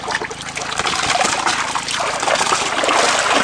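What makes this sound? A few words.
water splashing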